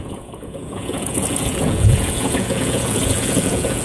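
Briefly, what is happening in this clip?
Water running steadily into a top-load washing machine's tub as it fills.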